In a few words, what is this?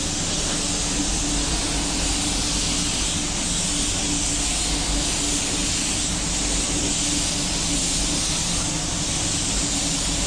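spray gun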